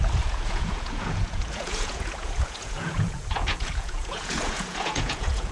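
Wind buffeting the microphone in uneven gusts, with water rushing and splashing along the hull of a Westsail 32 sailboat sailing in a steady breeze.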